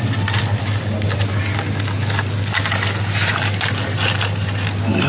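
A kitten eating from a clear plastic food tub: scattered soft clicks and taps of chewing and of the tub being nudged, over a steady low hum.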